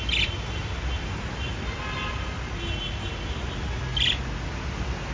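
Budgerigars chirping and warbling: a short sharp chirp about half a second in and another near the end, with soft warbling chatter between them. A steady low rumble runs underneath.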